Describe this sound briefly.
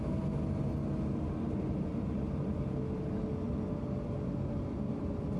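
Volvo B7LA engine and its loud, hoover-like cooling fan heard inside a Wright StreetCar articulated bus.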